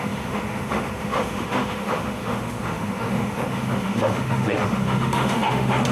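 Yellow Labrador retriever panting in short repeated breaths, which come thicker near the end, over a steady low hum.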